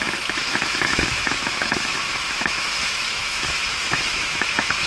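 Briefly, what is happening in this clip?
Shallow river riffle running and babbling over stones, a steady watery hiss dotted with small splashes and drips.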